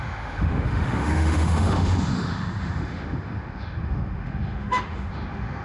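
Street traffic passing, with one vehicle going by close and loud about a second in. Near the end a vehicle horn gives one short toot.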